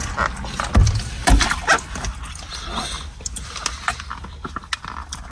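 Close-up eating sounds: chewing with small wet clicks and smacks. Two dull, heavy thumps come about a half and one seconds in.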